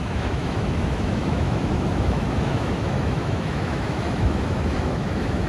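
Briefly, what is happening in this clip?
Ocean surf breaking and washing up a sandy beach.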